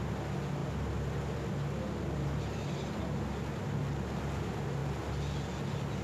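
A cruise boat's engine running steadily as a low hum with a slight regular pulse, under a constant rush of wind and churning wake water.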